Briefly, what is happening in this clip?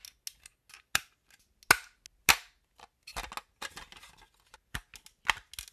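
Hard plastic toy fire-truck building pieces clicking and knocking as they are handled and snapped together: a run of sharp, irregular clicks.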